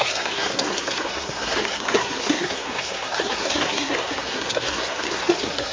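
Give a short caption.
Strong river current rushing and bubbling close by, a steady splashing and gurgling of water around a wading angler.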